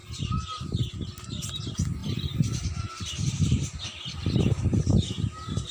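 Low, uneven rumble of a Suzuki Smash 115's single-cylinder four-stroke engine, growing stronger about four seconds in, with birds chirping over it.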